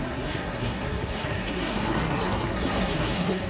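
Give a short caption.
Freight train of empty FKA container flat wagons rolling past on the track.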